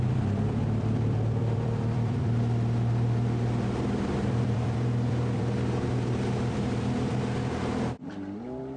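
Motorboat engine running steadily at speed while towing an inflatable tube, under a loud rush of water and wind. Near the end the sound cuts abruptly to a jet ski engine whose pitch climbs and then levels off as it accelerates.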